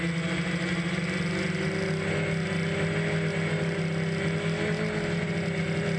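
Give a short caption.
DJI Phantom quadcopter's electric motors and propellers running in flight, picked up by the camera on board: a loud, steady, whining buzz whose pitch wavers slightly as the motors change speed.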